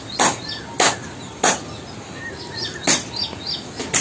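Four sharp clicks, spaced irregularly, with faint short chirps between the last two.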